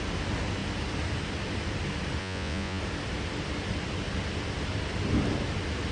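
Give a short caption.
Steady running rumble of a K-set double-deck electric train in motion, heard from inside the passenger car.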